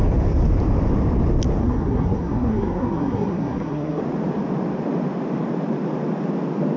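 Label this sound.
wind and waves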